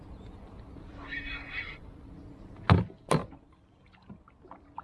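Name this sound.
fishing reel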